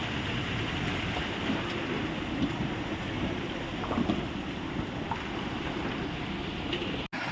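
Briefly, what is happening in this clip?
Loaded multi-axle goods truck's diesel engine running as it crawls through deep mud, its note wavering up and down.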